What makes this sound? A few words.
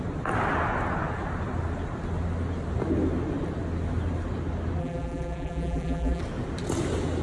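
honour guard drill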